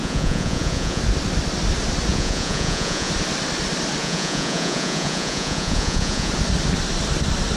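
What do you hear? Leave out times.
Steady background hiss with an uneven low rumble underneath, and no distinct sound standing out.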